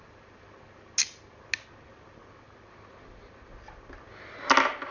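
Small metal magnet pen parts being handled on a table: two sharp clicks about half a second apart, then a quick cluster of clicks and clatter near the end, over a faint steady low hum.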